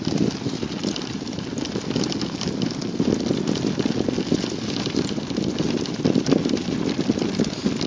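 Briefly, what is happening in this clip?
Sacco dog wagon rolling fast over a dirt and gravel track: a steady low rumble from the wheels with a constant patter of small clicks and rattles.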